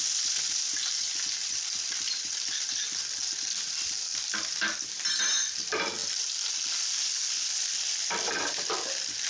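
Finely chopped onion sizzling in hot oil in a non-stick frying pan. A spatula scrapes and stirs in short strokes about halfway through and again near the end.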